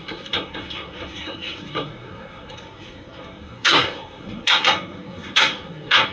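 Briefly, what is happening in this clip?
Sharp metallic clicks and taps from the latch hardware of an aluminium sliding screen door being worked by hand.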